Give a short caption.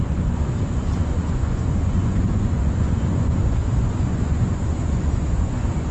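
Steady low rumbling background noise with a faint hiss and no distinct events.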